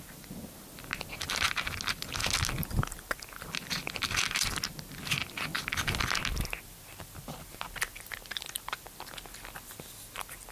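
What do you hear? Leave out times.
A cat crunching dry kibble close to the microphone, chewing in bursts with short pauses.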